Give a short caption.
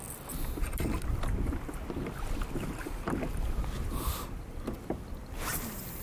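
Water sloshing against a kayak hull with a low rumble as the kayak moves on the water, and small clicks of fishing gear being handled.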